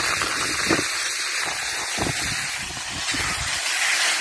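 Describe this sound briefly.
Skis sliding and scraping over packed snow, a steady hiss, with irregular low buffeting of wind on the microphone.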